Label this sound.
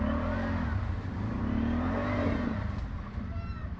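ATV engine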